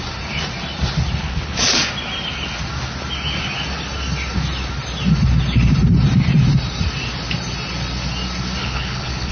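Outdoor ambience with small birds chirping faintly and repeatedly. A brief rush of noise comes about one and a half seconds in, and a choppy burst of low thumps, the loudest sound, comes around five and a half to six and a half seconds in.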